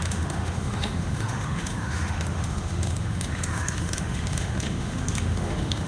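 Kittens eating raw minced meat, with many quick wet clicks and smacks of chewing over a steady low hum.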